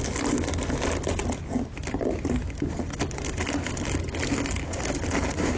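A plastic bag crinkling irregularly as it is handled.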